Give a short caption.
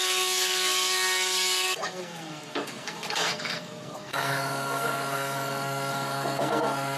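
A handheld electric drill whining at a steady pitch as it bores holes through a lathe faceplate into a wooden block. It stops and spins up again several times between holes.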